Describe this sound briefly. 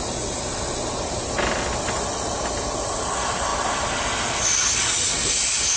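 Airbrush hissing steadily as it sprays paint.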